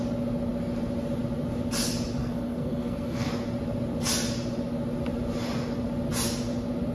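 Sharp, breathy exhalations, one about every two seconds with fainter breaths between, as a person works through kettlebell cleans and single-arm swings. A steady low hum runs underneath.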